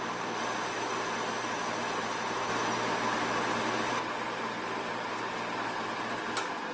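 Atlas metal lathe running with its electric motor humming while the tool faces the base of an aluminium chainsaw cylinder, cutting off chips to lower the cylinder for tighter squish. The high cutting hiss stops a little over halfway through, and the sound fades near the end.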